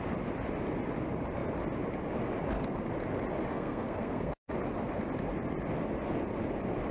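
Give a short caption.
Steady wind rushing over the camera microphone on a moving bicycle.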